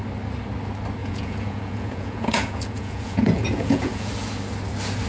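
A few light clinks of kitchenware, about two and three seconds in, over a steady low hum. The sound cuts off suddenly near the end.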